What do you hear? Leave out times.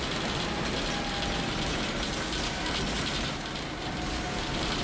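Interior running noise of a Leyland Olympian double-decker bus, its Cummins LT10 diesel engine and ZF Ecomat automatic gearbox heard from inside the passenger saloon.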